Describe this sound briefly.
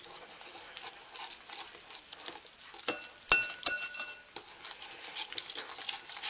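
Metal wire whisk beating a wet chocolate mixture of butter, cocoa and milk in a bowl: a steady run of quick scraping clicks of the wires against the bowl.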